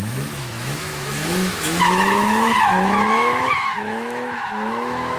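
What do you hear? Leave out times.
BMW E30 325i's straight-six revving hard, its note climbing and dropping again and again.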